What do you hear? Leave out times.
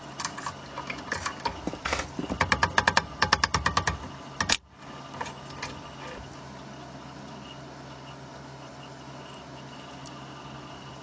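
Irregular light metallic clicks and clinks of drill press parts being handled: the Morse taper arbor and chuck being fitted to the spindle.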